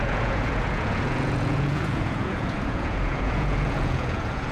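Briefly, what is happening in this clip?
Busy city street traffic: vehicle engines running and tyre noise.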